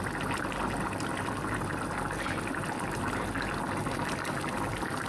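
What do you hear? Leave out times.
Thick tomato-based prawn gravy bubbling at a simmer in a pot on a gas stove: a steady run of soft bubbling with many small pops.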